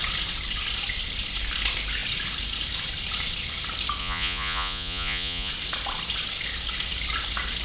I was fascinated with the sound of this water drain ever since I was a child. remember stopping there while being on a walk with my dad and listening. one of my favorite sounds.
16 October 2010, ~21:00